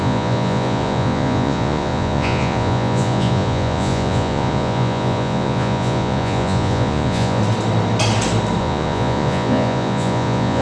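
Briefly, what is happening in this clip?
Occasional short clinks of cutlery against dishes during a meal, over a steady hum in the room.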